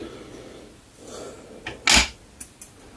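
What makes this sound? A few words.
metal parts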